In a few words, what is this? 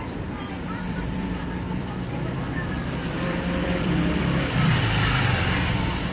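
background noise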